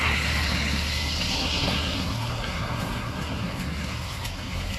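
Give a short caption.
Tractor engine running steadily, a low drone, with a few short sharp clicks at scattered moments.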